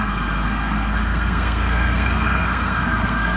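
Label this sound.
diesel locomotive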